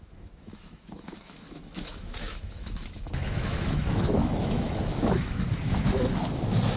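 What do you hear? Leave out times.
Inline skate wheels rolling over stone pavement, with wind buffeting the microphone as the skater moves.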